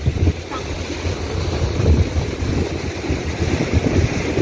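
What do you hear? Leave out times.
Sea wind buffeting the phone's microphone in an uneven low rumble, over the wash of surf.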